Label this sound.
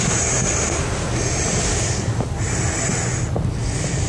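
breathing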